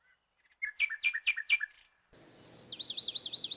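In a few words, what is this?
bird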